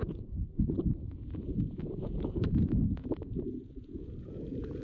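Underwater sound heard through a GoPro's waterproof housing: a low, muffled rush of moving water with scattered clicks and knocks from a float line and spear shaft being handled.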